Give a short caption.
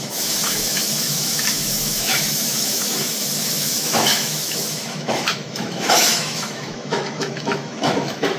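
Cable connectors and plastic chassis parts of a GE MAC 2000 ECG machine being handled during reassembly: scattered small clicks, rattles and knocks.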